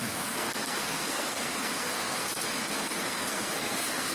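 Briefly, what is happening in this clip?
A steady rushing hiss with scattered small snaps and clicks as twigs and shavings catch.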